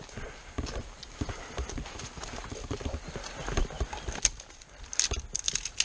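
Footsteps through dry leaf litter, twigs and undergrowth, with irregular thumps and rustling as the walker pushes through brush; a cluster of sharp twig crackles and snaps comes about four and a half to six seconds in.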